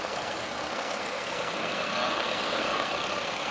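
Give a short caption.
Steady street and traffic noise with faint voices in the background.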